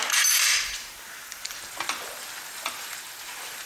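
Carrots, green beans and onion frying in a pan, with a burst of sizzling in the first second that dies down. A few light taps of a spatula against the pan follow as the vegetables are stirred.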